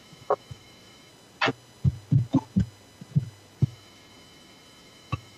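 Irregular short thumps and knocks from a handheld camera being carried by a walking operator, a mix of handling bumps and footfalls. There are about a dozen between quiet gaps, bunched together about two to four seconds in.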